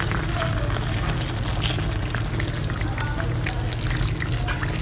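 Boiling water poured from a metal kettle into a pot of meat and leafy vegetables, a steady trickle and splash, over a low steady hum.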